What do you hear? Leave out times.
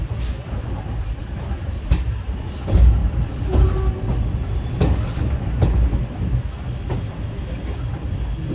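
Indian Railways passenger coaches of the Puri–Jodhpur Superfast Express running on the track, heard from on board: a steady low rumble with irregular clacks and knocks as the wheels cross rail joints and points.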